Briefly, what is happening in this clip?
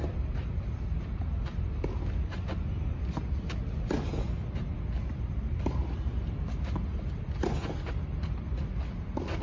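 Tennis ball struck by rackets in a rally.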